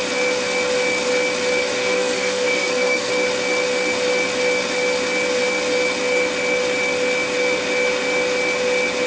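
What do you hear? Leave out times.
Electric stand mixer motor running steadily with a wire whisk beating egg yolks, sugar and oil in a stainless steel bowl.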